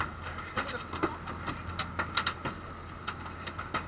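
Scattered light taps and knocks, irregular and a few each second, over a steady low hum from the boat's engine.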